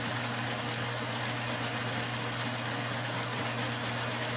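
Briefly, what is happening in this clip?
1938 South Bend lathe running with a steady hum, its chuck turning while a boring bar takes a very light cut through an aluminium block.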